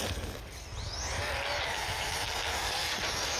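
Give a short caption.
Arrma Outcast 6S electric RC monster truck being driven hard on gravel and wet tarmac: its brushless motor whines up and down as it accelerates and slows, with tyre noise.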